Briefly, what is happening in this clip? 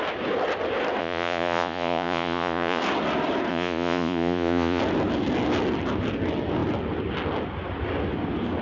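Single-engine jet of a USAF F-16 Fighting Falcon flying display manoeuvres, a loud continuous jet noise with wavering tones.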